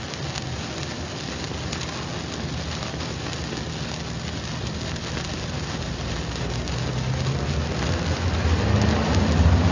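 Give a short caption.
Black Cat #20 gold wire sparkler burning, with a steady fizzing hiss and fine crackles.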